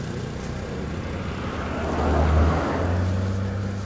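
A motor vehicle's engine running with a low, steady drone. It swells louder with a rush of noise about two and a half seconds in, then eases off.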